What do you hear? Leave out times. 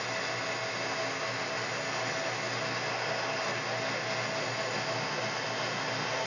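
Ridgid oscillating spindle sander running steadily, a plywood edge being fed against its sanding drum, with a constant motor hum and a faint steady tone.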